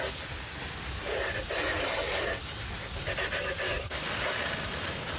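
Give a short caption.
Garden hose spray nozzle spraying water over a plastic RC truck and wet concrete: a steady hiss of spray that swells and fades several times as the jet moves over the truck's body and wheels.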